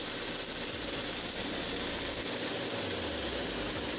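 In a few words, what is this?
frying food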